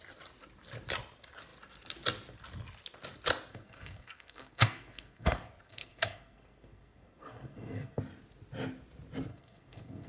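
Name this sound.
slime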